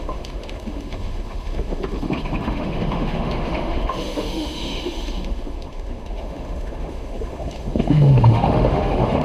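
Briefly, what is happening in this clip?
A scuba diver breathing through a regulator underwater.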